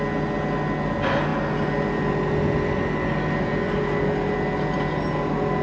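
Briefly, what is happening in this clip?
Diesel power pack (207 kW Cummins) of a Goldhofer PST/SL-E self-propelled modular trailer running steadily: a constant engine drone with a steady whine on top.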